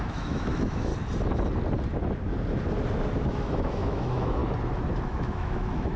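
Wind buffeting the microphone in a steady low rumble, with the drone of traffic passing in the background.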